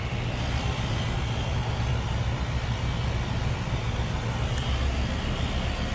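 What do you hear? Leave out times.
1990 York Stellar Series heat pump outdoor unit running in its defrost cycle.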